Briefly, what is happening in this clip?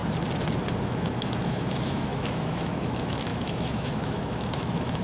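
Leather lace being worked and tightened around a PVC pipe bow handle.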